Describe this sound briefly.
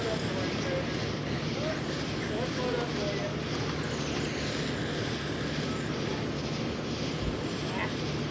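Electric RC late-model race cars with 17.5-turn brushless motors running laps on a clay oval. Their high motor whines rise and fall as they pass, over a steady hiss.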